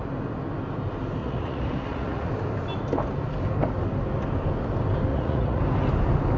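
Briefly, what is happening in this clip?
A car driving through city traffic: steady engine and road noise, with a few short clicks along the way.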